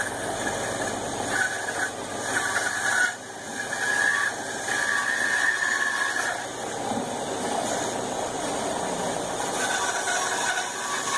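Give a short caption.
Band saw running and cutting into a wooden board, making a series of notch cuts. A higher whine comes and goes over the steady running noise as the blade works through the wood.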